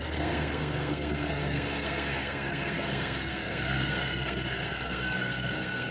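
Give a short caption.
Light turbine helicopter running on the ground: a steady turbine whine over rotor and engine rumble.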